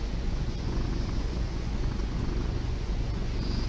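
Domestic cat purring steadily and faintly.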